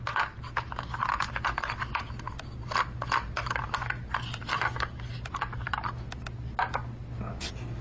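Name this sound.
toy pieces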